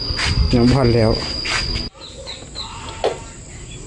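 A man's voice briefly over a steady high-pitched insect trill; after an abrupt cut the trill continues at a different pitch with a few faint chirps, and a single sharp click comes a little past the three-second mark.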